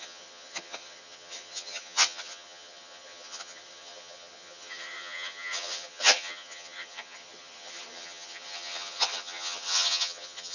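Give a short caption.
Digging by hand and with a digging tool in dry soil among dry fallen leaves.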